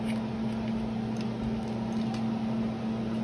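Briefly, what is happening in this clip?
Steady low hum of a running kitchen appliance.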